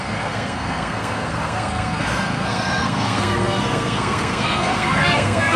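Vehicle engine of a lit parade float running steadily as it drives past, growing a little louder toward the end, with scattered voices and shouts from the crowd.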